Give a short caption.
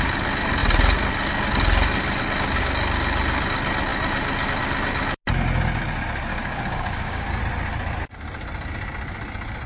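Tractor diesel engines running under load with loaded sand trolleys.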